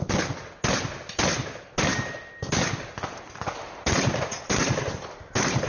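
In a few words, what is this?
gunshot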